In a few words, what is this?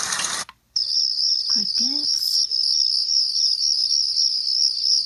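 white noise machine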